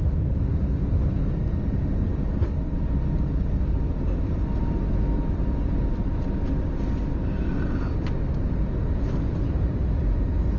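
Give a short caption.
Steady engine and rushing-air noise inside the cabin of an Airbus A321neo in operation, with a faint steady whine over a heavy low rumble.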